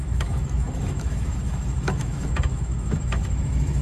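Light handling noises: a few sharp clicks and a rag rustling as gloved hands wipe around a Honda lawnmower's oil filler and take out the dipstick cap, over a steady faint high-pitched tone.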